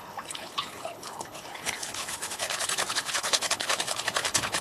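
Wet swishing and squelching of hands rubbing mock orange flowers and leaves together in water in a stainless steel bowl, working the saponin-rich plant matter into a soapy lather. From about two seconds in the rubbing settles into a quick, steady rhythm of strokes.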